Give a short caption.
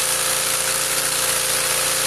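Gas-engine pressure washer running steadily with the hiss of its high-pressure spray on concrete.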